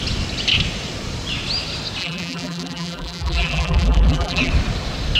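Birds chirping with short calls, several falling in pitch, repeated through the clip over a low, uneven rumble that swells about two-thirds of the way in.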